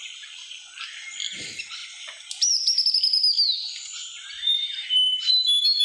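Wild birds singing over a steady high background chorus. About two and a half seconds in, one bird gives a loud rapid trill that slides gently down in pitch for about a second. Near the end, short high whistled notes come in a quick series.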